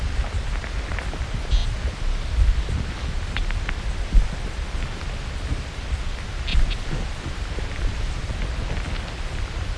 Exploración nocturna con hidrófonos de la balsa próxima a El Vilar, en la que habitan una gran cantidad de anfibios.